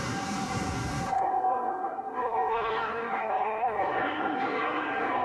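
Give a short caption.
Steady rush of water pouring through a hydroelectric dam's spillway.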